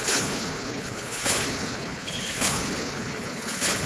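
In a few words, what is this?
anti-aircraft gun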